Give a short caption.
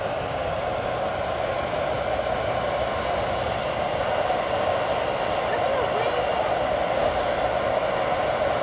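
Handheld hair dryer running steadily, a constant rush of blowing air, aimed at crayons to melt the wax.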